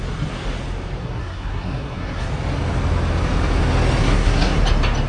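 Street traffic: a motor vehicle's engine running close by, its low rumble growing louder about four seconds in, with a few short clicks near the end.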